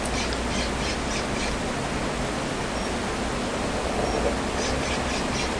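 Low, steady background hiss of a recording room, with a couple of faint, short high-pitched bird chirps from outside about halfway through.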